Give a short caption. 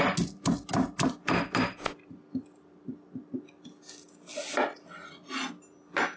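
A few light knife clicks while garlic is peeled.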